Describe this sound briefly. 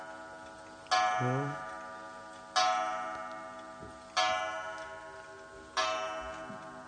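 Mid-19th-century 8-day Vienna regulator wall clock striking the hour on its gong.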